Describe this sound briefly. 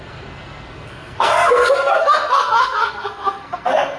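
Low steady room hum.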